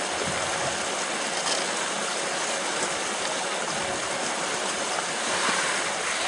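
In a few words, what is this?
ambient noise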